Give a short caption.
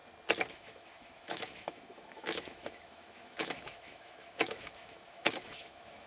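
Hand-lever bench shear cutting brass strip into small squares.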